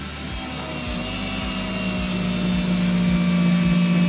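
Cordless drill driving a screw into a wall stud, its motor whining steadily under load and growing gradually louder as the screw goes in.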